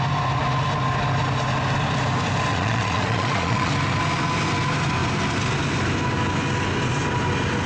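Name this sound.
freight train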